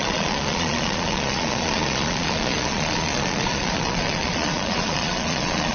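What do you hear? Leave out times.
Freight train of open wagons rolling past on the track, a steady loud noise of wheels on rails that holds unbroken throughout.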